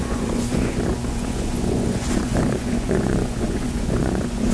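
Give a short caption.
Tabby kitten purring steadily close to the microphone while nuzzling into a blanket as if to nurse.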